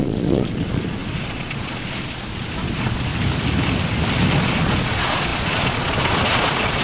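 Steady wind noise buffeting the microphone, a rushing hiss with a low rumble that grows brighter and louder about four seconds in.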